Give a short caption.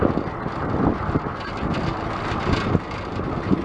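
Steady rushing wind and road noise from a bicycle riding along a paved highway.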